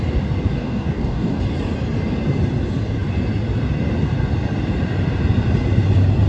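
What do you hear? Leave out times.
Florida East Coast Railway intermodal freight train's double-stack container well cars rolling past on the rails: a loud, steady rumble of steel wheels on rail, with faint high-pitched ringing tones above it.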